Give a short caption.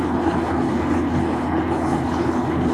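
Jet airliner cabin noise in flight: a steady engine drone with many held tones over a rushing bed.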